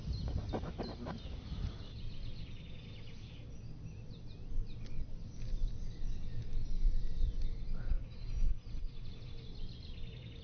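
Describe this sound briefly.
Small birds singing and calling on and off over a steady low rumble.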